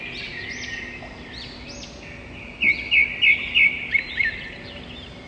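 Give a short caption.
Birdsong.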